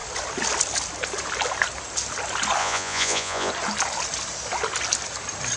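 Shallow stream water sloshing and trickling around river stones, with scattered sharp clicks of stones knocking underfoot on the gravel.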